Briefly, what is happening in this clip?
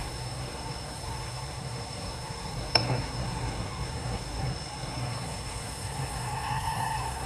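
Low steady hum of a powered-up Ender 3 3D printer's cooling fans.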